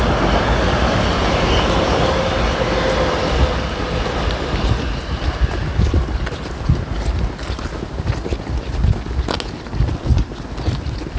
Soundscapes > Urban
Subway train passing under bridge
The recording is taken while walking with a large group of people over the top of a bridge outside that’s crossing over a subway track, while the subway train passes under. The microphone used is the one attached to the Samsung Galaxy 23. Almost the entire clip is dominated by the shuffling of walking footsteps. It was dry that day, yet the footsteps have this wet and sort of squishy sound. Likely due to the amount of people walking without talking. You can hear the vibrations in the metal tracks that the train is inbound, and these vibrations can be heard faintly after it has passed. The middle of the clip is taken over by the train passing by and pushing air aside in its path.